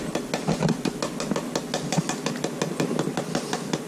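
Container of ground black pepper being shaken over fish fillets: a fast, even run of light clicks, about eight a second.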